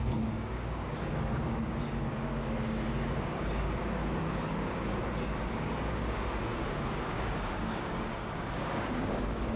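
Otis glass elevator cab travelling between floors: a steady low mechanical hum of the lift drive throughout, with a short hiss near the end as it arrives.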